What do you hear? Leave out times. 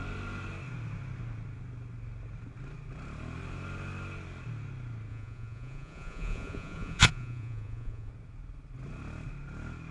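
Polaris Scrambler 500 4x4 H.O. quad's single-cylinder engine running under way, its pitch rising and falling as the throttle opens and closes. Three sharp knocks come through.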